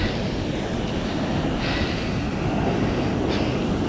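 Steady wind rumble on the microphone with the sea washing against the shore rocks, the wash swelling briefly a few times.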